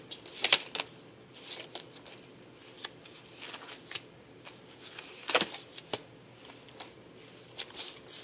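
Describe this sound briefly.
Paper and cardstock pages of a disc-bound scrapbook being handled and turned.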